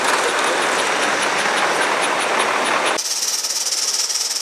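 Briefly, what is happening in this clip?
Gauge one live steam locomotive and its train.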